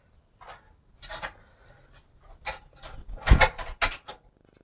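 Scattered clicks and clanks of hand tools and metal parts as a small engine is fitted and bolted to a rice thresher's frame, a handful of light knocks with a louder cluster about three and a half seconds in.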